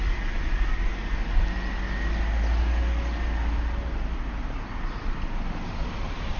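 Roadside street ambience: a car driving away and a steady low rumble of traffic.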